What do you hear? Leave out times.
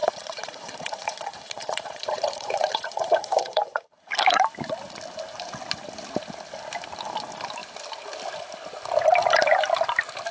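Underwater ambience: a steady faint hiss of water, scattered with sharp clicks and crackles, broken by a few louder surges of water noise.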